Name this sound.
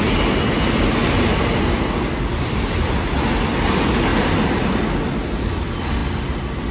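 subway train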